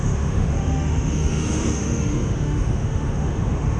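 Motorcycle engine running steadily at cruising speed, mixed with a steady rush of wind noise from riding.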